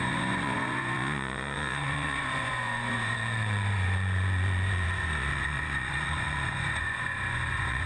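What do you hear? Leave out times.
KTM Super Duke's V-twin engine at racing pace: revs climb through the gears with sudden drops at each upshift.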